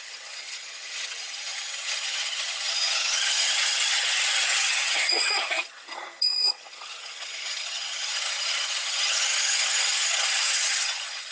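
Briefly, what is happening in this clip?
Traxxas Slash VXL RC truck's brushless electric motor whining up and down in pitch as it accelerates and slows. The tyres hiss through snow, and the sound swells as the truck passes close several times.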